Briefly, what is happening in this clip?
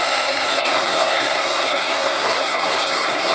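ESU V200 model locomotive's sound decoder playing its diesel engine sound through the model's small loudspeaker, a steady, noisy engine run as the locomotive drives under throttle.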